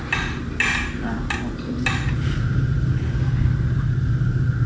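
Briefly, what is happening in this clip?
Kitchen utensils and dishes clinking a handful of times over a steady low hum.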